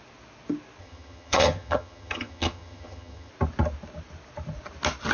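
Small glass bowl and plastic sauce bottle handled over a stainless steel tray: a sharp knock about one and a half seconds in, a few lighter taps after it, then a run of small clicks and taps near the end.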